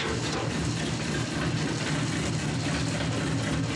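1958 Plymouth Fury's V8 engine running with a steady low rumble.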